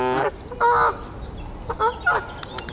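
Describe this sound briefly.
Geese honking: a string of short honks.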